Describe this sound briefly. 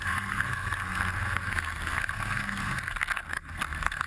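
Snowmobile engine running, revving up and falling back again and again as it rides through powder. Under it runs a constant rattle of unknown cause.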